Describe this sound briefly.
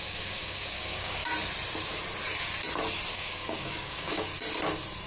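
Oyster mushrooms and spice powders frying in a pan with a steady sizzle while they are stirred.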